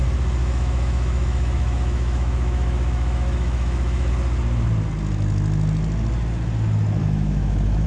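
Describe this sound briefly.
1955 Ferguson TO35 tractor engine running as the tractor pushes snow with its front blade.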